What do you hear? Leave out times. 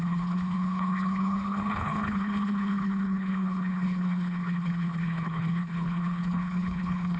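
Honda CBR1000RR's inline-four engine pulling a motorcycle around a race track, heard close from the fuel tank over a constant rush of wind.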